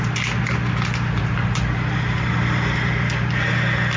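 Steady low electrical hum with scattered small clicks and light crackles.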